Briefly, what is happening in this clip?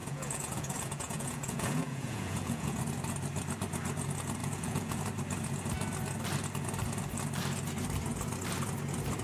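Drag car's engine running at a loud, steady idle.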